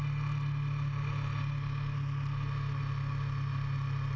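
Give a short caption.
A motor vehicle's engine running steadily while under way.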